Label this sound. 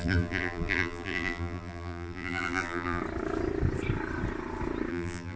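chicken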